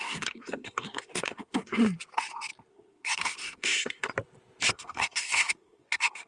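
Handling noise from a camera being picked up and repositioned: irregular rustling, scraping and knocking close to the microphone, over a faint steady hum.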